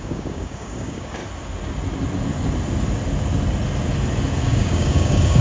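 Sydney Trains K-set double-deck electric train approaching, a low rumble growing steadily louder.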